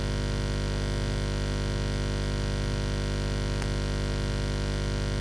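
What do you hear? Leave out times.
Steady electrical mains hum with many overtones, unchanging throughout.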